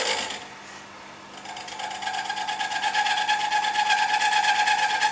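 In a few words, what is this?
milling machine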